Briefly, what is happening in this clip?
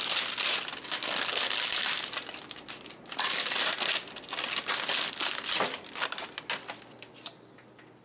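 Plastic shrink wrap being torn and crumpled off a screen frame kit.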